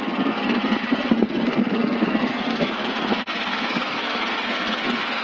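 Robinson R22 helicopter in low forward flight, heard inside the cabin: the steady, rapidly pulsing drone of its piston engine and rotors, with a brief dropout about three and a half seconds in.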